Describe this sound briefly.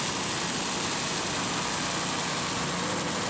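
BMW M5's 5.0-litre V10, Dinan-tuned, under full throttle on a chassis dyno.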